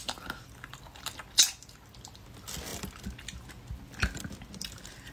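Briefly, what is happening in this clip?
Close-miked chewing and biting of tough, dried-out spicy braised meat on the bone, with sharp crunchy clicks throughout.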